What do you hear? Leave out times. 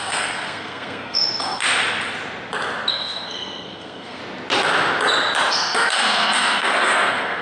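Table tennis ball being hit back and forth, ticking off the rackets and the table in fast exchanges. The play comes in three runs of quick strikes with short pauses between them, and a few short high squeaks.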